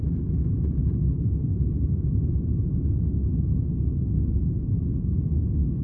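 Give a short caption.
Steady low rumble inside the cabin of an Airbus A330-200 airliner during takeoff, its jet engines at high thrust, with a faint steady whine above the rumble.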